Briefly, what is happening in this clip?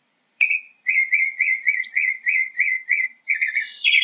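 Northern mockingbird singing: short phrases of rapid chirps, each phrase repeated several times before the next, with brief gaps between them.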